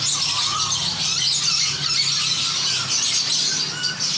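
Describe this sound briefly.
Many songbirds chattering and whistling over one another in a dense mixed chorus, full of short rising and falling whistled notes, with a steady low hum underneath.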